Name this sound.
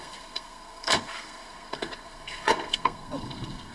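knocking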